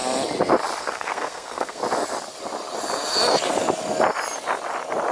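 Fast-forwarded outdoor recording of a diesel-hauled passenger train approaching along the line, played at six times speed so the sounds come out high-pitched, jumbled and full of quick chirps and clicks.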